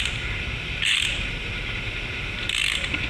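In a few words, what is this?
ratchet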